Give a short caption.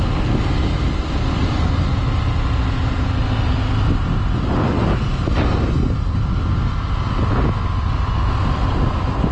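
Small-displacement motorcycle running steadily while riding, its engine under a heavy wind rumble on the microphone.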